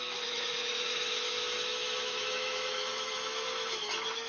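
Small DC gear motors driving the jack-screw actuators of converted Robart 630 retracts, lowering the landing gear: a steady electric whine from the two actuators running in stagger mode, dropping slightly in pitch about four seconds in.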